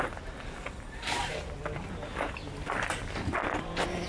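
Irregular footsteps on snowy ground: a handful of short, scattered scuffs.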